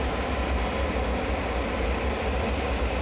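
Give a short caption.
Airbus A380's four Rolls-Royce Trent 900 jet engines running at taxi power, a steady, loud jet whine over a rumble as the airliner rolls along the ground.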